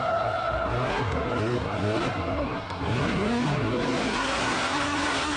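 Monster truck's supercharged V8 engine revving hard, its pitch climbing and falling several times, then held high for a couple of seconds before dropping near the end.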